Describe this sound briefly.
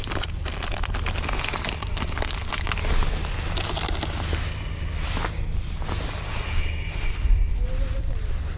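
A plastic soft-bait packet crinkling and crackling as it is handled and torn open, over a steady low wind rumble on the microphone.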